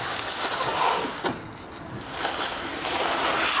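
Prowler sled being dragged and twisted across rubber floor tiles, its skids scraping in a noisy rush that swells with each pull and is loudest near the end.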